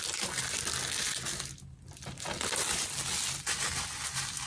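Plastic shrink wrap from a DVD box set being crumpled and handled: irregular crinkling, with a loud stretch shortly after the start and another sharp burst about three seconds in, then quieter rustling.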